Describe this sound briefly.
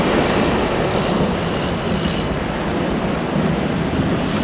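Strong wind buffeting the microphone in a steady, gusty rumble, mixed with surf washing over the rocks.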